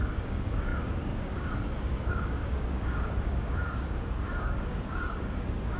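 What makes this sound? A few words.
crow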